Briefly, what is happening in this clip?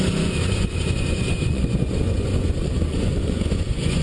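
Honda SP1's litre V-twin motorcycle engine under way. The revs climb and drop again and again as the rider accelerates and backs off.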